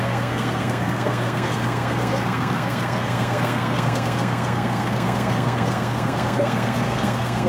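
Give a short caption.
Reef aquarium water trickling and splashing steadily, over a steady low hum.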